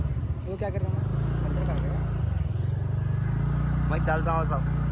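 Motorbike engine running as it rides slowly, its low pulsing beat settling into a steady hum about a second in. Brief speech is heard over it.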